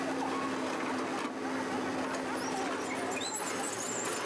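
Farm tractor engines running on a busy earthworks site, a steady engine hum under general machinery noise, with short high chirps scattered through.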